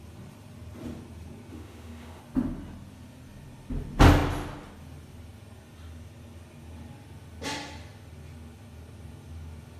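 A toilet cubicle door being shut: a sharp knock about two and a half seconds in, a loud bang a second and a half later, and a lighter knock near the end.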